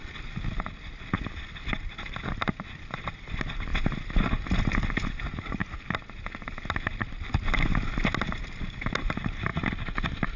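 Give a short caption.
Mountain bike rolling fast down a rough dirt trail: tyres over roots and rock, the bike rattling with many sharp knocks, and wind rushing on the microphone.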